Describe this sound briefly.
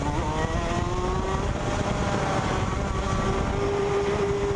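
Rotax Max 125cc two-stroke single-cylinder kart engine at racing speed, heard from the driver's seat: the revs climb along each straight and drop into each corner, several times over, with a steady rushing noise underneath.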